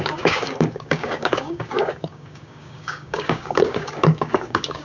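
A spoon stirring a thick starchy batter in a bowl, with irregular clicks and scrapes against the bowl and wet sloshing. The stirring pauses for about a second around the middle, then picks up again.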